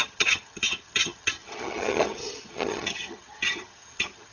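Hands pressing ground turkey meatloaf mixture into a metal loaf pan, with light irregular taps and clicks against the pan and a few soft scuffs.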